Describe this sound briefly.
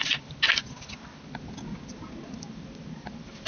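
Scattered short clicks and rustles, about seven in all, as hands handle a small acrylic paint tube and a plastic paint palette. The tube's cap is unscrewed and paint is squeezed onto the palette. A faint low hum runs underneath.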